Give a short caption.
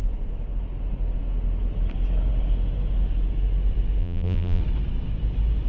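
Car cabin noise while driving: a steady low road-and-engine rumble.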